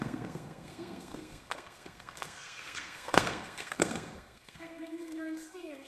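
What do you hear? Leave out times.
Roller skates thudding on a hardwood floor: a handful of knocks.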